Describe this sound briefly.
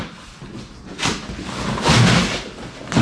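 A large cardboard shipping box being handled on a concrete floor: flaps pulled open, the box knocked and tipped up on end.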